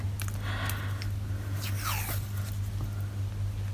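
Washi tape being peeled off its roll and handled, faint: light clicks and a short falling rasp about two seconds in as a length is pulled free.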